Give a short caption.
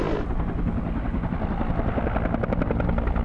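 Two Bell UH-1H Huey helicopters flying past in formation, their two-bladed main rotors beating rapidly and steadily over their turbine engines.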